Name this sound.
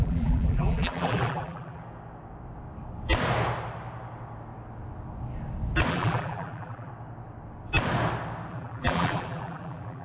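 handgun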